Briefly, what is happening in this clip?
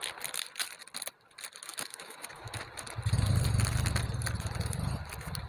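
Plastic packaging crinkling and rustling, with clicks and scrapes, as a wireless bodypack transmitter is pulled out of its bag.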